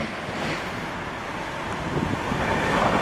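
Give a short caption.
Freight train of double-deck car-transporter wagons passing at speed, a continuous rumble and rattle of wheels on the rails.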